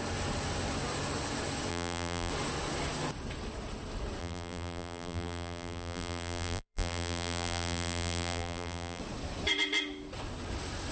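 Road traffic with a steady engine rumble; a vehicle horn sounds briefly about nine and a half seconds in. The sound drops out for an instant twice.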